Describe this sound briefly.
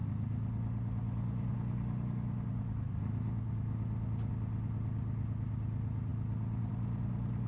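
Abbot FV433 self-propelled gun's Rolls-Royce K60 multi-fuel engine running steadily.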